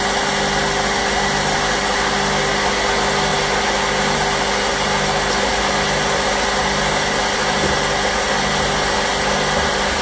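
Electric motor of a small wet stone-cutting saw running steadily with its circular blade spinning, a constant hum with a slow throb about once a second.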